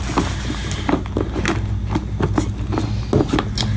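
Hands handling a cardboard board-game box: a string of light taps and scrapes, with one sharper knock about three seconds in.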